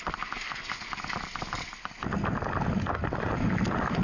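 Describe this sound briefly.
Mountain bike riding down a dirt downhill trail: tyres rolling and crunching over dirt and gravel, with the bike rattling and clattering over bumps.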